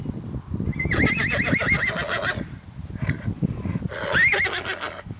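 A horse whinnying: one whinny trailing off at the start, a long quavering whinny about half a second in, and a shorter one near the end.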